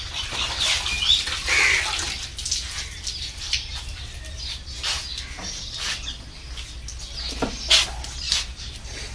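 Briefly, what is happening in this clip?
Crows cawing now and then, a few separate calls spread over the stretch, over a steady low hum. Water sloshing and scattered small knocks as meat is handled in a bucket of water.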